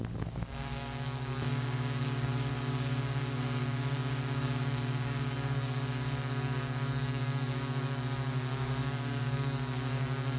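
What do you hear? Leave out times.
Multi-rotor drone's electric motors and propellers, a steady whirring hum of several layered tones.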